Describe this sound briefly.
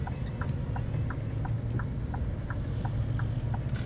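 Lorry's diesel engine droning steadily, heard from inside the cab.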